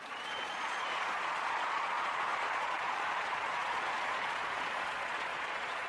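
Crowd applause fading in over about a second and then holding steady, with a brief high whistle about half a second in.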